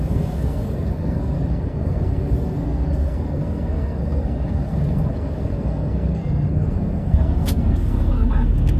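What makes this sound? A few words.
bus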